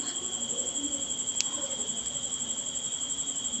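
An insect trilling steadily at a high pitch, with one faint click about one and a half seconds in.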